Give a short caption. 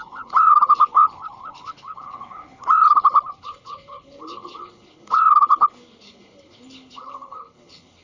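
Zebra dove (local perkutut) singing.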